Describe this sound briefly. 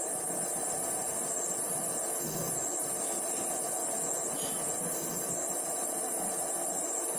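Brother MFC-J525W inkjet printer running its service-mode ink purge, pumping ink through the empty supply tubes: a steady mechanical whirr.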